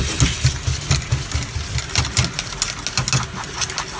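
Irregular light tapping and clicking over soft low thumps, the sound of painting supplies and brushes being handled at a table.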